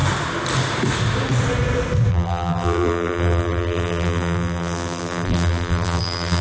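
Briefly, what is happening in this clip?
Table tennis ball clicking off the bats and bouncing on the table in rallies, with voices in a reverberant sports hall behind.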